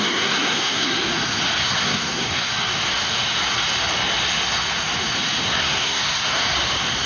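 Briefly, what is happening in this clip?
Saab 37 Viggen's single Volvo RM8 turbofan running steadily on the ground with the jet standing still: a continuous jet whine of several high tones over a broad rush, with no change in pitch or loudness.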